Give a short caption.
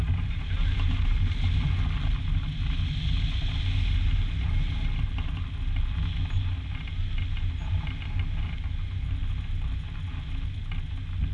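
Wind rushing and buffeting over a hang glider's wing-mounted camera microphone, a steady low rumble through the launch and flight along the cliff.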